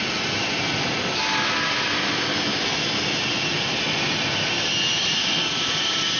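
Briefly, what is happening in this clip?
Industrial strawberry bubble-washing machine running: a steady rush of water from the spray bars and bubbling wash tank, mixed with the running of the machine's conveyor drive.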